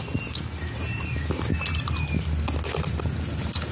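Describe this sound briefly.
Someone biting and chewing slices of crisp raw green mango coated in chili salt: scattered short crunches and wet mouth clicks.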